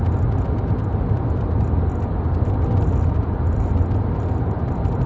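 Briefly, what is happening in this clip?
Steady low rumble of a car's engine and tyre noise on the road, heard from inside the moving car's cabin.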